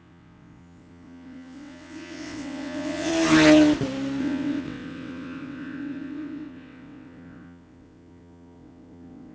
Jacksons Ln, Scarborough, UK - Gold Cup 2020 ...
Gold Cup 2020 ... Classic Superbike practice ... Memorial Out ... dpa 4060s to Zoom H5 clipped to bag ...
11 September, 11:07